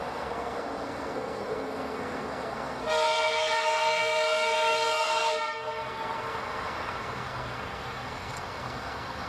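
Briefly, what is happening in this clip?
Coal hopper wagons rolling past close by, a low rumble with wheel clatter.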